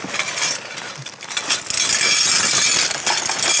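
Small metal shelf hardware (brackets and fittings) clinking and jangling as it is poured out of a plastic bag into cupped hands, with a few light clicks at first and a dense clatter through the second half.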